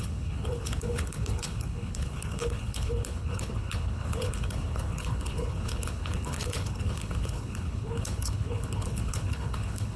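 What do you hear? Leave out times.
Split wood logs burning in a homemade perforated tin-can camping fire pit, crackling with irregular sharp pops over a steady low rush of flame.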